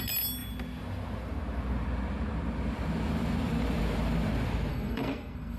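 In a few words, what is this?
hand tool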